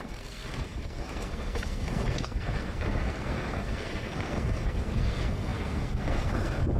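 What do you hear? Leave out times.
Wind buffeting the microphone of a mountain bike's camera while riding a dirt singletrack, over a rumble of tyres rolling on dry grass and leaves.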